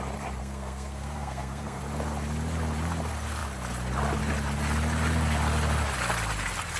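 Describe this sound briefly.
Volvo C303 four-wheel-drive truck's engine pulling under load as it drives up a muddy trail.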